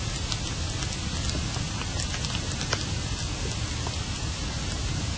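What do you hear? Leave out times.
Steady hiss with a low rumble underneath and scattered faint clicks. It is the amplified output of an underground listening device monitoring the ground for tunnel activity.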